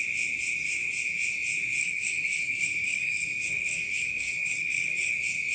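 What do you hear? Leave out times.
Crickets singing at night.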